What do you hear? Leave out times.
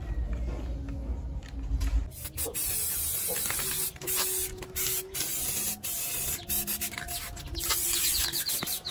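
Aerosol spray-paint can spraying in short hissing bursts, with one longer steady spray.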